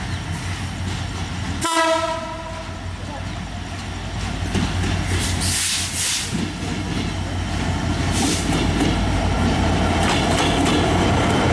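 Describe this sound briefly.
Diesel locomotive passing close, its engine running with a low drone.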